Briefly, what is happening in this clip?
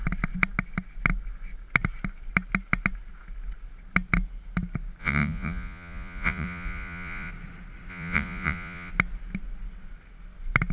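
Mountain bike rolling fast down a dirt and gravel trail. The frame, chain and parts rattle and knock over the bumps in quick clusters over a steady rumble of tyres and wind on a helmet-mounted camera.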